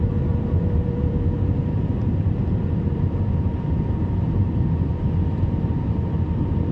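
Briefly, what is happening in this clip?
Airbus A320-233 cabin noise on approach: a steady drone of airflow and the IAE V2500 engines.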